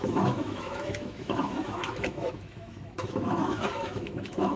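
Ladle stirring thick coconut chicken gravy in an aluminium pot, in several irregular wet scraping strokes, with a sharp click at the start.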